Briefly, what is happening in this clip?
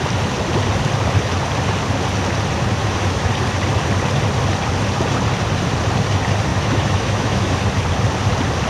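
Small winter-thaw waterfall: stream water pouring over a low rock ledge into a foamy pool, a steady, unbroken rush of water.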